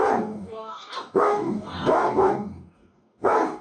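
German Shepherd barking in a run of short, loud barks with bending pitch, then one more bark near the end after a brief pause.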